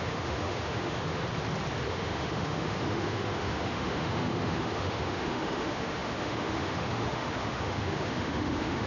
Qianzhouzi, New Taipei City - Stream sound
Sound of the waves, Stream sound, Aircraft flying through
Zoom H2n MS+XY